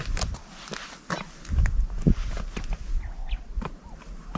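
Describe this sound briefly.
Footsteps on sandy, gravelly ground: a long run of irregular light steps, with a few low rumbles along the way.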